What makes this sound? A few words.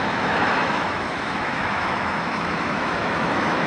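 traffic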